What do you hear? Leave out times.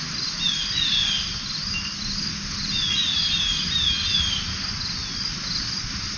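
Dusk insect chorus, crickets trilling steadily at a high pitch.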